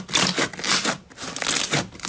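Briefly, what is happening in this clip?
Slime being kneaded and squeezed by hand.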